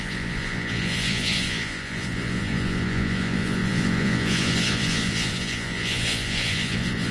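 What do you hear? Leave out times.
Skis scraping and hissing over packed snow on a groomed piste, a continuous crunchy hiss that swells louder and softer from moment to moment.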